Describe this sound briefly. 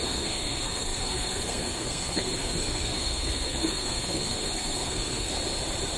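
Steady night-time jungle ambience: insects droning in constant high tones over an even hiss of flowing river water.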